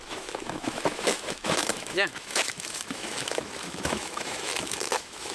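Thin black plastic bag crinkling and crackling as it is pulled and torn open by hand, in irregular scrunches and rips.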